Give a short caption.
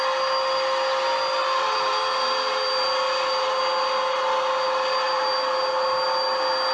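Upright bagless vacuum cleaner running on carpet: a loud, steady motor whine over a hiss of rushing air, holding one pitch throughout.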